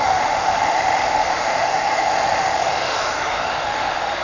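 Handheld hair dryer blowing steadily, aimed at hair on the head and moved around it.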